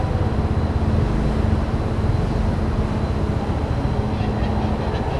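Steady low rumble of an underground parking garage, with a constant hum running underneath.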